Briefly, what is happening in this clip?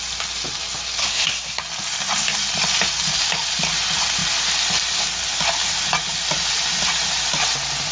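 Onion, bacon and minced garlic stir-fried in olive oil in a nonstick frying pan with a spatula. It opens with a run of sharp taps and clicks.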